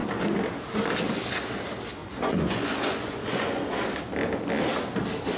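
Masking tape being handled and rubbed down onto the seam of a model jet's fuselage: irregular crinkling and rubbing with scattered sharp ticks, and a soft knock about two and a half seconds in.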